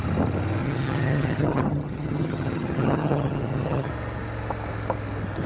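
Motorcycle engine running steadily while riding along a gravel dirt road.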